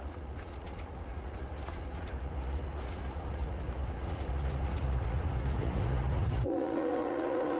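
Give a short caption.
Double-stack intermodal freight cars rolling past close by, a loud steady rumble and rattle of wheels on rail.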